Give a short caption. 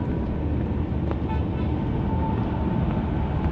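Steady engine hum and tyre and road rumble of a car driving slowly through city streets, heard from the moving car.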